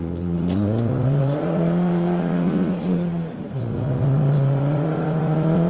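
Car engine accelerating, heard from inside the cabin: its pitch climbs steadily, falls away about three and a half seconds in at a gear change, then pulls on steadily in the next gear.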